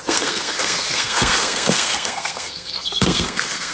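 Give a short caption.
Hands handling and opening a taped cardboard shipping box: scattered scrapes, taps and rustles of cardboard. Birds chirp repeatedly in the background.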